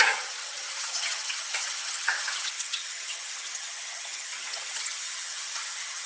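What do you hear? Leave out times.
Sliced garlic and dried chillies sizzling in hot olive oil, a steady crackling fizz with a few sharper pops.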